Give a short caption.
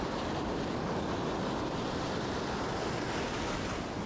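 Ocean surf breaking and washing up the beach, a steady rush of white water.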